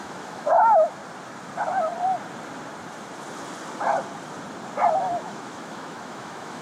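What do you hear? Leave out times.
Dogs barking over steady surf.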